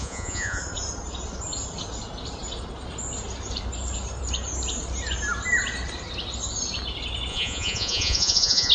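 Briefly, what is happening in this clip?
Wild birds singing.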